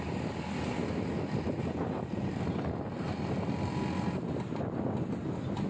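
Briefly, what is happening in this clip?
Steady engine and road noise of a moving vehicle, heard from on board, with tyres running on a wet road.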